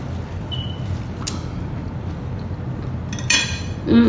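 A fork clinking on a plate: a faint click about one and a half seconds in, then a sharp, loud metallic clink near the end that rings briefly.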